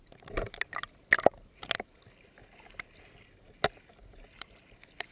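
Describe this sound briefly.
Water sloshing and splashing, with scattered sharp knocks and clicks at uneven intervals.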